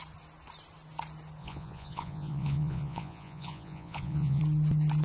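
A horse's hooves clopping on tarmac at a walk, about two crisp clops a second, over a steady low hum that swells twice. Near the end the sound cuts to a rushing noise.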